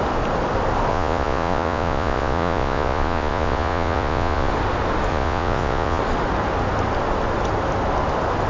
Woodcote, UK - Greenmore Ponds 10.30pm
The wind blowing through the birch woodland, distant train, plane and traffic noise predominate. Less obvious is the constant high pitch popping sound of bubbles on the surface of the pond. The occasional quacking of a duck, creaking of trees in the breeze and train whistle from the mainline down the hill in Goring and Pangbourne can also be heard. A car from Long Toll turns into Greenmore at the end of the recording. Tech notes: spaced pair of Sennheiser 8020s at head height recorded onto SD788T with no post-pro.
Reading, UK, 9 April, 10:30